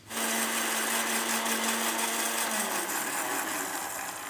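Electric blender (juicer-machine jar) switching on and running steadily as it whips egg whites with sugar. Its motor hum dips slightly in pitch partway through.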